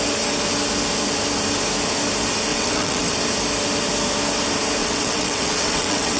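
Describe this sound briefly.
Steady hum and rushing noise from a VR intercity double-decker coach's under-floor equipment and ventilation, with a couple of constant droning tones.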